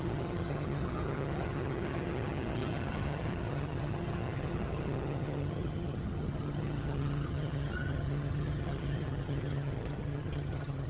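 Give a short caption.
City street traffic: cars, buses and motorbikes running and passing.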